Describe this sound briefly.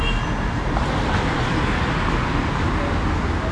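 Busy city street ambience: steady road traffic with cars passing close by, under the voices of passers-by.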